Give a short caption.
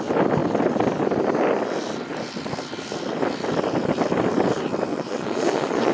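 Paramotor engine and propeller running.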